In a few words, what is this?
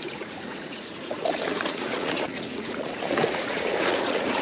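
waves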